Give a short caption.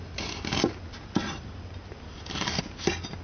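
Large kitchen knife cutting limes on a wooden chopping board: about five cuts, unevenly spaced, each a short swish of the blade through the fruit ending in a sharp knock of the blade on the board.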